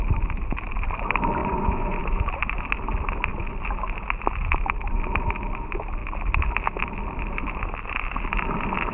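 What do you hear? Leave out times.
Underwater sound through an action camera's waterproof housing: a muffled low rumble and gurgle of water moving around the camera, with many faint scattered clicks.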